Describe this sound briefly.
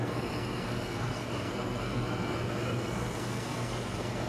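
Train running on the rails: a steady running noise with thin high wheel squeals that come and go.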